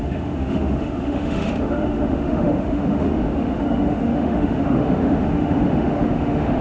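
Southern Shorthaul Railroad diesel-electric locomotive running light, its engine making a steady rumble that grows slowly louder as it approaches.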